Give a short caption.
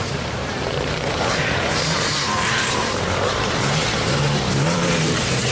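Off-road enduro motorcycle engines running and revving, with voices among them.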